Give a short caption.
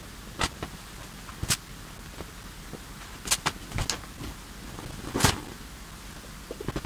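Marker pen drawing on an inflated clear plastic bubble balloon.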